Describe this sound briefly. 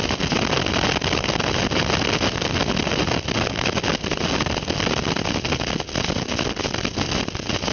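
Caterham Seven Academy race car at racing speed, its engine running hard under the heavy rush of wind over the onboard camera's microphone, steady and unbroken.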